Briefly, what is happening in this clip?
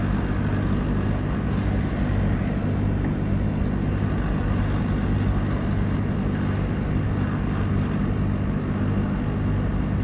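Steady, even drone of a small electric blower.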